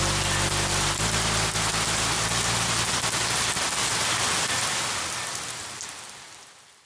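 Ambient closing soundtrack fading out: a low held drone whose chord shifts about half a second in, under a steady hiss with scattered soft clicks. It dies away to silence near the end.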